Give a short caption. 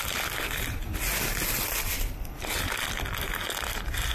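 Continuous crackling, rustling noise from a moving bicycle ride, with a few brief dips in level.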